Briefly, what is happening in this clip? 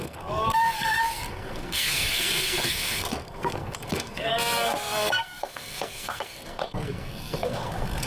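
BMX bikes riding on concrete: tyres hissing over the surface, with sharp clicks and knocks from the bikes landing and hitting the ramps.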